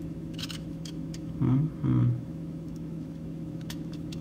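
Light scattered clicks and ticks of a small screwdriver turning a tiny metal screw out of a diecast toy car's plastic base, over a steady low hum. About two seconds in come two short hums from a voice.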